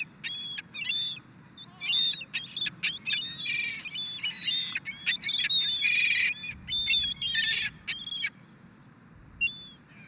Mont Royal old port, Zoom MH-6 and Nw-410 Stereo XY